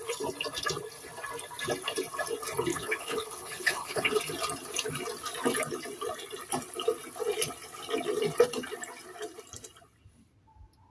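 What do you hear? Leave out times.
Kitchen tap running water into a sink while vegetables are washed, with scattered knocks and clatter of a bowl and colander.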